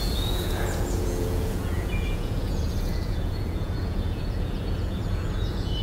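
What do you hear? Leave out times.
Woodland ambience: small birds singing with short chirps and quick whistled glides over a steady low rumble.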